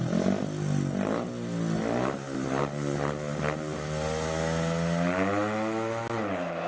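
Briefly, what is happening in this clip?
Speedway motorcycle engines revving.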